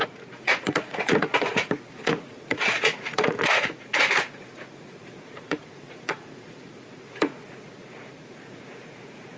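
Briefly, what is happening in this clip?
Scattered sharp clicks and knocks.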